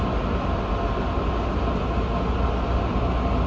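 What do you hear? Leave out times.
Electric passenger train running steadily along the track, heard from its front cab: an even rumble of wheels on rail with a faint steady high tone above it.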